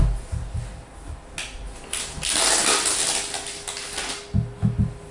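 Foil wrapper of a trading card pack crinkling as it is pulled open, loudest about two seconds in, with a few short soft knocks of handling on the table.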